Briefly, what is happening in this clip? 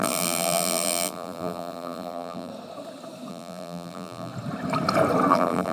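Scuba diver breathing through a regulator underwater, about five slow breaths: each inhale a short sharp hiss, each exhale a longer rushing gurgle of bubbles.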